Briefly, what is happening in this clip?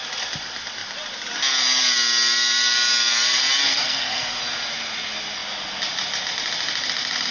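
Small engine revving up and down.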